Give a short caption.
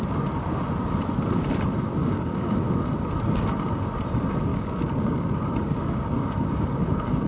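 Steady rumble of wind and road vibration picked up by a handlebar-mounted GoPro Hero 2 on a bicycle rolling along asphalt, with a few faint clicks.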